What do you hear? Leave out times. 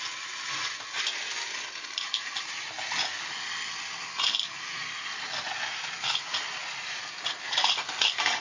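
Battery-powered Thomas and Percy toy engines whirring along plastic track through the Post Office Loader play set.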